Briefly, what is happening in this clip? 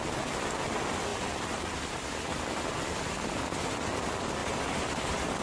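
Steady, heavy rain falling: a dense, even hiss of drops with no break or change.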